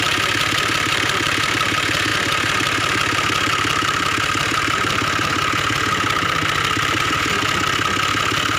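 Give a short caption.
An engine running steadily at an even speed, with no change in pitch or level.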